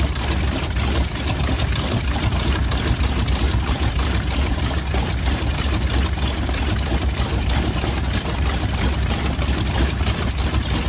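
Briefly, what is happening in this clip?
Wright R-2600 fourteen-cylinder radial engines of a North American PBJ-1J (B-25J) Mitchell idling steadily with propellers turning, a deep, even running sound.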